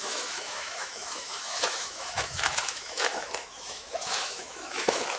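Jute silk saree fabric rustling and swishing as it is unfolded and handled by hand, with crisp crinkly spikes from the stiff zari weave. A soft thump comes about halfway through and a sharp click near the end.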